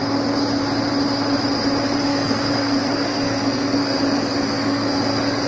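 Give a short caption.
Heavy road-paving machinery, an Apollo asphalt paver with a tipper truck unloading asphalt mix into its hopper, running steadily at high revs close by. It makes a loud, even engine drone with a steady high whine over it.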